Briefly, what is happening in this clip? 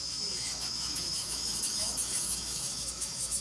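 Electric nail drill running with a steady high whine as its bit grinds an acrylic nail.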